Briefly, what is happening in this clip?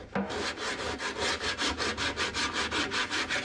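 Hand sanding.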